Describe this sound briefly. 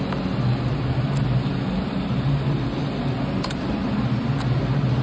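A steady low hum with a few sharp plastic clicks as the keys of a RadioShack CTR-121 cassette recorder are pressed and handled.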